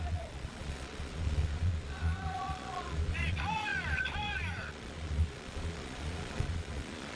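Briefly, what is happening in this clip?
Rumbling noise on a film set's live sound.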